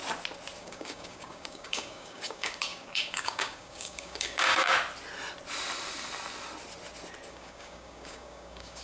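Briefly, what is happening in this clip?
Posca acrylic paint marker scribbling and rubbing on sketchbook paper, a soft scratchy sound with scattered small clicks as the markers are handled.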